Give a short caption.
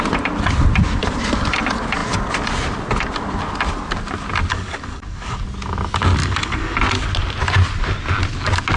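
A car passes.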